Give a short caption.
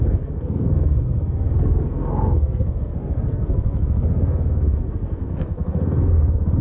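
Motorcycle engine running at low speed, its level rising and falling with the throttle over rough, muddy ground.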